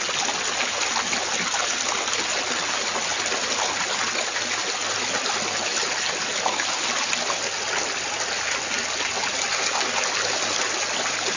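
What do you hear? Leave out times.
Water trickling and splashing steadily, with a faint low hum underneath.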